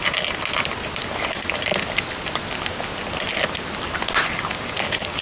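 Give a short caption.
Ragdoll cat crunching dry kibble from a stainless steel bowl: irregular runs of crisp crunches and clicks.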